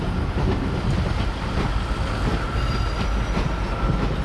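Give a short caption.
Class 156 Super Sprinter diesel multiple unit running in slowly over pointwork: a steady low diesel rumble with wheels clicking over rail joints and points.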